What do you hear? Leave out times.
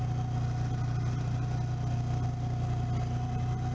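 2012 Polaris Sportsman 500 HO ATV's single-cylinder engine running steadily while plowing snow, with a constant low hum and a steady whine over it that wavers slightly.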